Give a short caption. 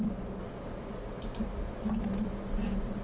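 A few sharp clicks from a computer mouse and keyboard.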